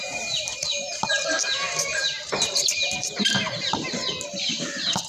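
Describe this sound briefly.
Fowl clucking and calling, mixed with rapid chirps of small birds and scattered clicks.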